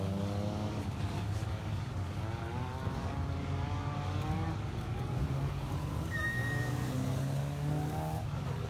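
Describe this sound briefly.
A competition car's engine being driven hard on an autotest course, revving up in rising sweeps and dropping off again several times as it accelerates, brakes and turns.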